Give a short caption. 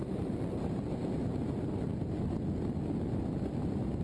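Cessna 172's piston engine and propeller running steadily while the plane taxis, heard up close from outside under the wing.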